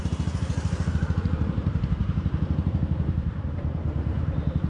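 Motorcycle engine running at low speed in slow traffic, a steady rapid beat heard close up from the rider's seat.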